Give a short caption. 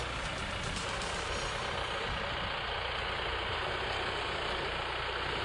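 A vehicle driving up a steep unpaved mountain track: its engine runs under a steady rush of tyre and road noise.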